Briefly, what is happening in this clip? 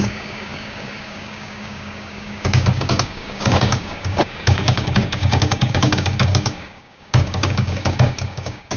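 Asus TUF FX505DU laptop keyboard being typed on and mashed rapidly around the WASD keys.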